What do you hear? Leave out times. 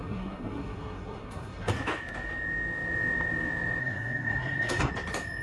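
Pesa Swing 122NaSF tram's traction drive whining down in pitch as the tram slows to a stop, over a steady low rumble.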